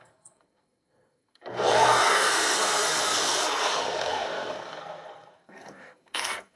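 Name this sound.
cordless drill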